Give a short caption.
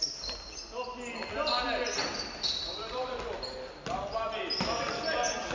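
A basketball bouncing on a wooden gym floor amid players' voices calling out, echoing in a large sports hall.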